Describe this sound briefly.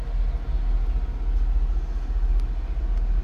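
Steady low vehicle rumble heard from inside a car's cabin.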